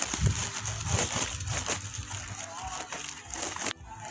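Rustling, crackling noise of wind and handling on a phone microphone while walking, with a low rumble; it cuts off suddenly near the end.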